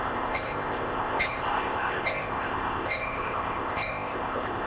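Diesel passenger train at a station: a steady rumble under a bell dinging a little more often than once a second.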